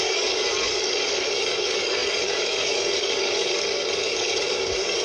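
Metal fidget spinner spinning on its hub on a hard floor, making a steady, unchanging whir.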